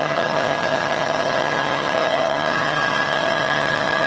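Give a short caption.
Bell 212 twin-turbine helicopter in flight, heard from inside the cabin: a loud, steady drone with several high whining tones held throughout.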